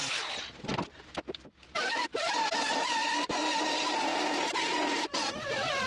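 Angle grinder grinding steel sheet metal, dropping out and sputtering for about a second as the disc comes off the work, then running again with a steady whine, broken by a couple of short dips and wavering in pitch near the end.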